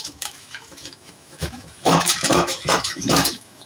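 Steel scissors snipping through brown pattern paper: about four quick cuts half a second apart in the second half, after a quiet start.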